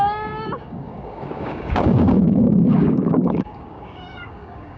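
A girl's high squeal rising in pitch, then a loud rushing noise about two seconds in, lasting about a second and a half, and a short high cry near the end.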